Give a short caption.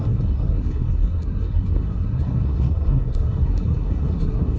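Steady low rumble of a car running.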